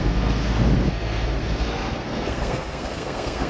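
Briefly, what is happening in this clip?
Steady rushing noise from inside a moving car: road and wind noise with low rumble, mixed with the rush of a fast mountain river alongside.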